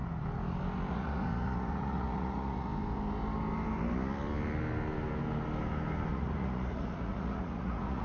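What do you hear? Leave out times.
Motorcycle engine under way, its pitch rising and falling several times as the throttle opens and closes, over a constant low rumble.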